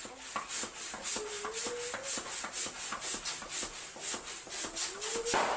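Hand balloon pump worked in quick, even strokes, about three a second, each stroke a rubbing rush of air as a latex balloon is blown up. A thin squeak rises in pitch twice, and a short, louder rush comes near the end.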